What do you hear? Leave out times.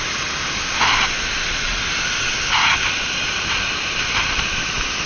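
Steady hiss of a small waterfall falling into a rock pool.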